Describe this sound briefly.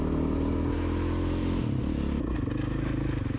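Dirt bike engine running under way on a rough trail.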